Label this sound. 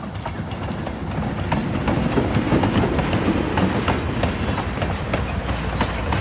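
passenger train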